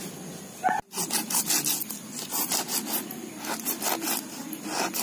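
Small fish being scraped and cleaned by hand on a wet stone slab: a run of short rasping scrapes, several a second, starting about a second in.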